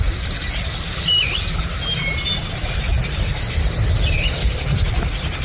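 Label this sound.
birds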